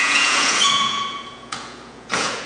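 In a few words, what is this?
power tool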